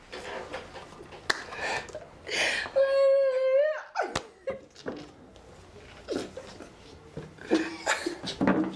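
Indistinct talk and laughter. About three seconds in there is one held, pitched sound lasting about a second, which rises at its end.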